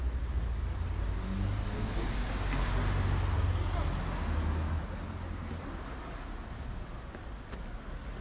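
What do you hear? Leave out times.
A road vehicle passing by on a city street.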